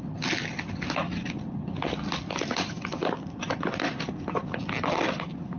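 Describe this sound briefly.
Irregular crinkling and rustling, broken by a few sharp light clicks, as something crinkly is handled.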